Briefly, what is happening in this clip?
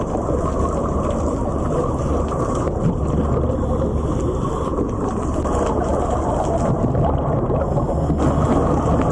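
Underwater noise recorded through a camera's waterproof housing: a dense, muffled rumble and crackle.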